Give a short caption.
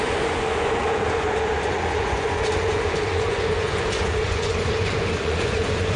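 A CFR electric locomotive and its double-deck passenger coaches rolling slowly past under a speed restriction.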